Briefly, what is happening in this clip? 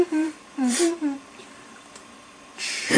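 A person humming a short wordless tune, a string of held notes stepping up and down.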